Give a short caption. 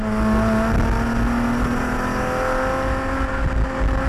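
Race car engine running hard through the gears.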